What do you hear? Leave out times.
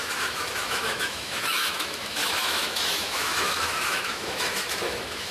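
Freight train of tank cars rolling past close by, its wheels clacking over the rail joints again and again, often in pairs, over a steady rumble of rolling steel wheels.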